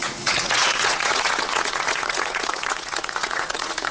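Audience applauding: many hands clapping, starting about half a second in, fullest around a second in, then thinning out.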